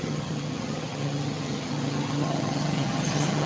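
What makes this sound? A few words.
vehicle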